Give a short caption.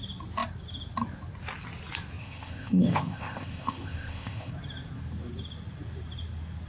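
Insects.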